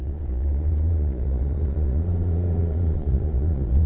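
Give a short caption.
Car's own engine and road noise heard from inside the cabin: a low rumble, quieter while the car waits in traffic.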